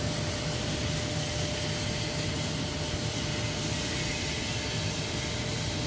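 Steady factory machinery noise: an even hiss and rumble with a low hum and a faint steady tone, unchanging throughout.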